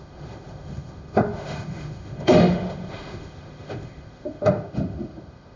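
A few light knocks and taps as a metal motor-mount bracket is held and shifted against the aluminium chassis panel, the sharpest about two and a half seconds in.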